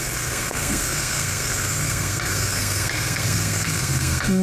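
Sauce-marinated pork riblets sizzling on a Brentwood electric indoor grill, with metal tongs clicking against the grill plate a few times as the meat is turned. Near the end a low hum begins, slowly falling in pitch.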